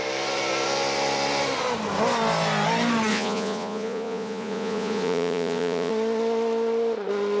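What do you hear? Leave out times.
Rally car engines at high revs on a gravel stage: the pitch climbs and falls with gear changes and lifts as the first car passes.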